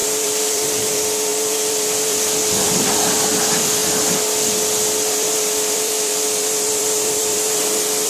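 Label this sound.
pressure washer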